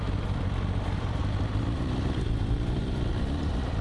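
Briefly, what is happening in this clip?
Kawasaki ZZR400's inline-four engine running at a steady pitch.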